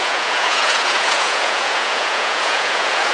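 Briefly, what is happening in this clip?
Steady rushing of a waterfall.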